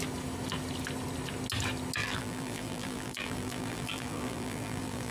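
Metal ladle stirring vegetables in broth in a hammered aluminium saucepan, with liquid sloshing and several sharp clinks of the ladle against the pan, the loudest about three seconds in. A steady low hum runs underneath.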